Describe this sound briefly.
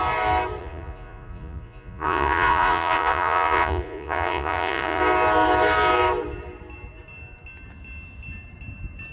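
Amtrak passenger train's locomotive air horn sounding a series of blasts as the train approaches, growing louder.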